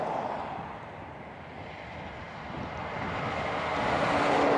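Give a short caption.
Road vehicles driving past on a highway.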